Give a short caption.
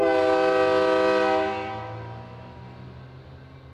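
Diesel locomotive horn sounding the grade-crossing signal, long, long, short, long, over the locomotive's engine running.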